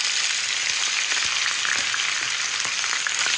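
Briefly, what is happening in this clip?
Cubed raw beef sizzling in hot vegetable oil in a frying pan as more pieces are dropped in, a steady hiss with scattered small pops and crackles.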